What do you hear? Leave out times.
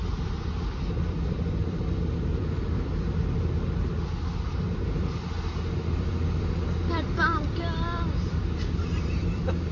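Steady road and engine noise inside the cabin of a Ford Transit Connect van cruising at motorway speed: a constant low rumble.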